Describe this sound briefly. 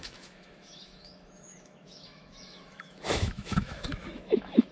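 Small birds chirping in the background over a steady low hum.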